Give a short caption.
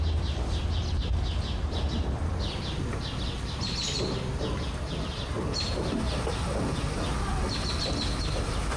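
Small birds chirping and trilling over a low steady background hum.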